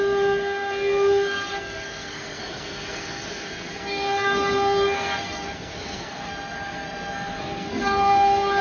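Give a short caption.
Spindle of a five-axis CNC cutting machine trimming the edge of a moulded plastic suitcase shell.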